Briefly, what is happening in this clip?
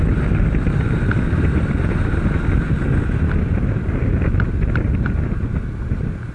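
Honda CB500 parallel-twin motorcycle ridden at speed, its engine heard under heavy wind buffeting on the onboard camera's microphone.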